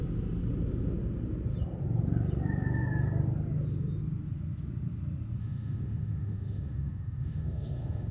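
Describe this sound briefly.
Outdoor ambience.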